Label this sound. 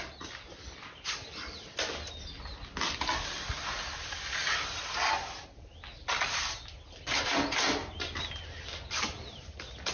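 trowel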